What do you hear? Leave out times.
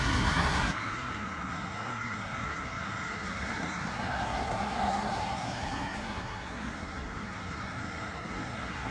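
Steady outdoor rumble of engine and traffic noise.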